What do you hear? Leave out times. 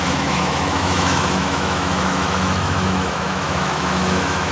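Yanmar SA221 compact tractor's three-cylinder diesel engine running steadily under load, driving a PTO-powered rear finish mower cutting tall grass.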